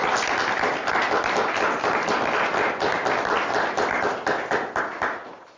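A small group of people applauding, with many hands clapping together; the applause thins out and dies away near the end.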